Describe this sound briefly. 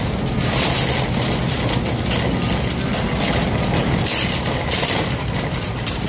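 Metal shopping cart being pushed across a concrete store floor: a steady rolling rattle of the wheels and wire basket, with a few sharp clanks.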